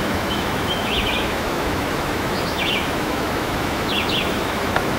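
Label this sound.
birds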